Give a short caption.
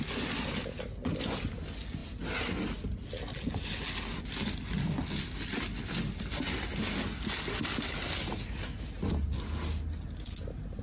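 Blue plastic wrapping being crinkled and torn off a cardboard box by hand: a steady run of rustles and crackles with frequent sharp snaps.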